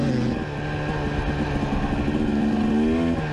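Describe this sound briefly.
Dirt bike engine under hard riding, its pitch climbing and falling over and over as it accelerates and backs off.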